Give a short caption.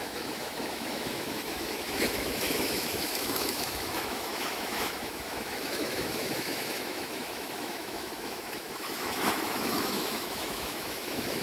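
Ocean surf breaking and washing in, a steady rushing that swells a couple of times.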